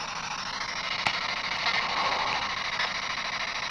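Radio hissing with static as it is swept for spirit replies, with one sharp click about a second in.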